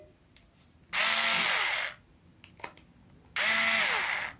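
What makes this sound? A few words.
cordless screwdriver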